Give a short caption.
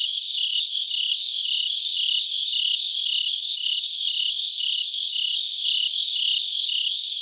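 Night chorus of autumn insects singing together: a steady, dense, high trilling with a lower chirp repeating at an even pace beneath it.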